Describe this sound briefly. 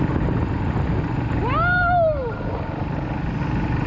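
Motorcycle riding at steady speed on an open road: engine rumble mixed with wind rushing over the microphone.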